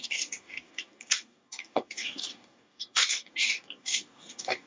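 Packaging crinkling and rustling in quick, irregular crackles as items are handled and lifted out of a box.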